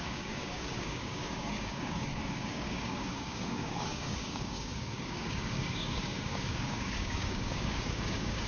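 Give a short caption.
Chicken gravy boiling hard in a large iron kadhai over a wood fire: a loud, steady, rushing roar.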